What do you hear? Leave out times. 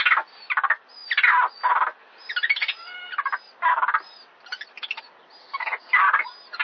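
A monkey's short, sharp shrieking calls, given over and over.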